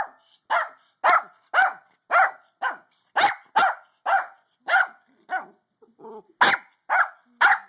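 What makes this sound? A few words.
dog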